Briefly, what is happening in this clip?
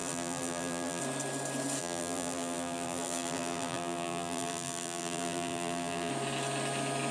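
Battery-powered toy Henry vacuum cleaner's small electric motor running with a steady whine as it sucks up polystyrene beads.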